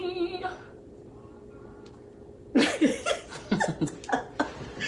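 Women laughing in short, choppy bursts for about two seconds, starting after a brief quiet pause, with the tail of a drawn-out, sung "hey" fading at the very start.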